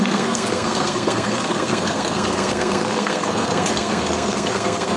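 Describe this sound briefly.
Chicken curry gravy simmering in a kadai, a steady bubbling.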